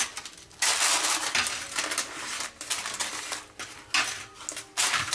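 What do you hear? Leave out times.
Metal kitchen tongs clicking as they handle crisp fried chicken, the battered crust crackling against the paper lining of the basket, in a few separate bouts.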